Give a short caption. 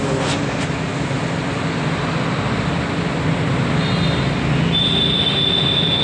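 Steady low mechanical hum under a noisy background.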